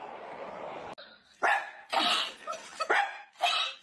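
A steady noisy hiss stops abruptly about a second in. Then a dog barks four times in quick succession.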